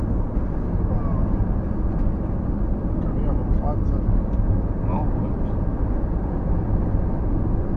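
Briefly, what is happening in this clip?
Steady low rumble of a car driving at road speed, engine and tyre noise heard from inside the cabin.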